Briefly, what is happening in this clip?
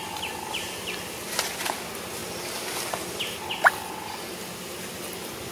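Outdoor woodland ambience.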